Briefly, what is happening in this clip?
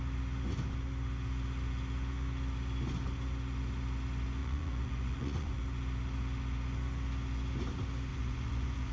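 Schwing trailer concrete pump running.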